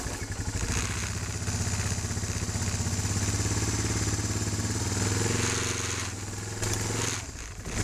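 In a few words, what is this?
ATV engine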